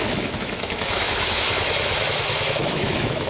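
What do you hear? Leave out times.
Fireworks display firing a dense, continuous barrage of rapid overlapping bangs and crackles, with the hiss of fountains and comets underneath.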